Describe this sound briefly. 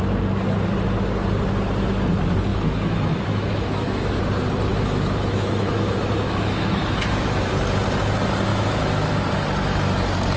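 Engine of old heavy earthmoving equipment idling steadily, an even low running note with no revving.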